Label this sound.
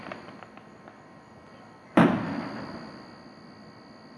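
fireworks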